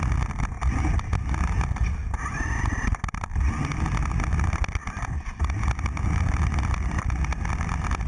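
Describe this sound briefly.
RideMakerz toy RC car driving on a hardwood floor, heard from a camera mounted on the car: its electric motor and gears whining and the chassis rattling over the boards. Loud and continuous, dropping away briefly a few times as the car stops or slows.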